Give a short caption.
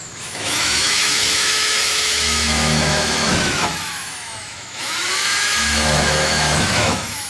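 Corded electric drill driving screws through a metal trim strip into a wall panel.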